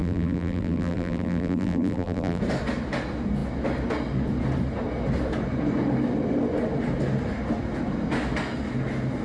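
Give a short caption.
Passenger train running on the rails with a steady rumble and clicks of the wheels over rail joints and points.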